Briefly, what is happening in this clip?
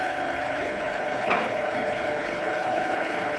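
Sharp wooden knocks and clatter from antique oak blocks being handled and set in place, in small clusters, over a steady background tone.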